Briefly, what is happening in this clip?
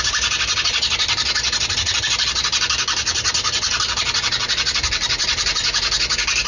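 Stone point's edge rubbed hard and fast against an abrading stone, a continuous rasping scrape made of rapid strokes.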